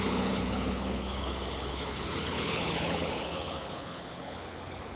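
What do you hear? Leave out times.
Heavy diesel trucks driving past one after another.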